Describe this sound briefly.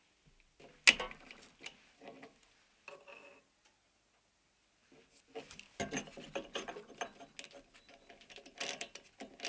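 Metal parts and a three-jaw lathe chuck being handled: scattered clicks, taps and scraping.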